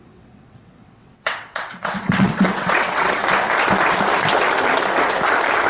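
Church congregation applauding: a second and a half of quiet, then a few scattered first claps that quickly swell into steady applause.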